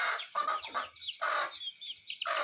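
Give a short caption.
Many chickens clucking and calling over one another, with crowing among them and short high chirps throughout.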